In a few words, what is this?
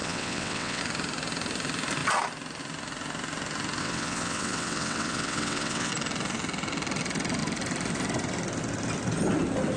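tram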